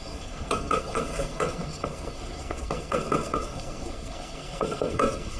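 Fingers patting a ball of vada dough flat on a wet cloth over a steel plate: three short runs of quick taps, the plate clinking under them.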